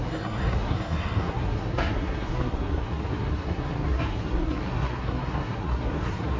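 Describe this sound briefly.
City street ambience of steady traffic noise.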